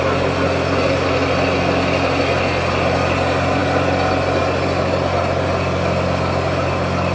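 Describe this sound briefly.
Skid steer engine running steadily at idle.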